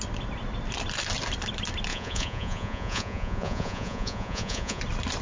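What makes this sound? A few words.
plastic bag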